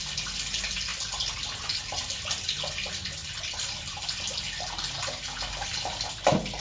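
Tap water running steadily into a sink while dishes are washed by hand, with small clinks of dishware. Near the end there is a single louder knock.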